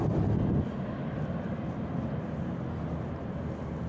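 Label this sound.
jet engine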